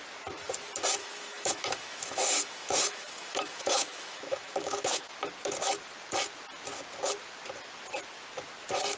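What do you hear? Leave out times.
Small stained pine intarsia pieces being sanded by hand: short, irregular scratchy strokes in quick runs with brief pauses. The sanding takes off the rough shellac coat before the clear gloss goes on.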